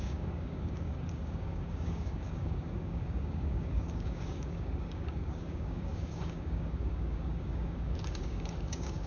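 Paper pages and a fabric tie rustling and scraping in short bursts as a handmade junk journal is opened and its pages turned, with a cluster of rustles near the end. A steady low rumble runs beneath.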